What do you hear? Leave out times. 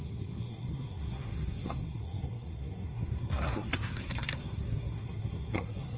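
Night-time pond-side ambience: a steady low rumble and a constant high insect trill.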